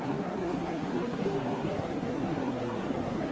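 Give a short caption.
Steady rushing background din of a busy city plaza, with faint chatter of passers-by.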